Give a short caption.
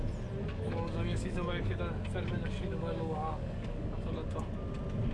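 Diesel engine of a JCB telehandler running steadily, heard from inside its cab.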